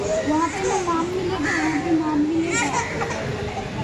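Voices of children and adults around the ceremony, with one child's voice drawn out in a long wavering cry through the middle.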